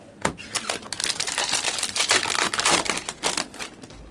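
A Prizm basketball trading card pack's wrapper crinkling and tearing as it is ripped open, a dense crackle lasting about three seconds, loudest near the end.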